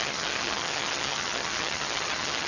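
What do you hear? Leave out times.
Loud, steady static hiss, spread evenly from low to high pitch and unchanging throughout: recording noise with no speech or other sound in it.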